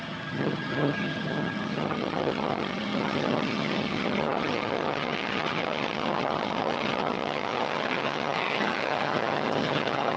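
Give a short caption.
Jet engines of an Etihad Boeing 777-300ER running with a steady hum and a rushing noise as the airliner moves along the runway, gradually growing louder.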